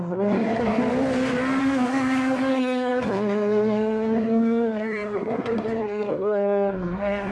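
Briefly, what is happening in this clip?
Rally car engines running hard at high revs. The engine note steps down and climbs again several times as the drivers change gear and lift for the bends.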